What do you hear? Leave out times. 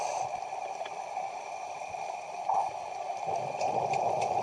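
Underwater sound of a scuba dive: a steady watery rushing with bubbling gurgles of divers' exhaled air from their regulators, and a few short high hisses.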